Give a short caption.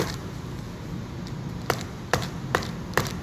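A small hammer tapping the metal pivot rod of a car sun visor.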